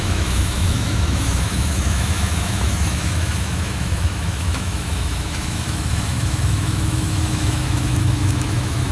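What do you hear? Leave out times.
Tattoo machine buzzing steadily as it works, a continuous low hum.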